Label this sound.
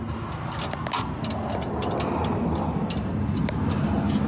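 vehicle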